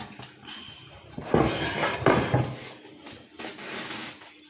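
Scraping and rubbing against an oiled baking dish in a kitchen, in two spells of quick noisy strokes, with a sharp knock at the start.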